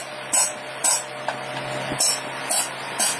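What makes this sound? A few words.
battery plates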